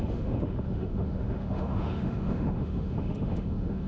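Steady low drone of a boat's engine, with wind buffeting the microphone.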